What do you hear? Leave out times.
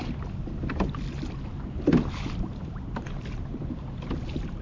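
Wind rumbling steadily on the head-mounted camera's microphone, with water slapping against the plastic kayak hull and a few light knocks.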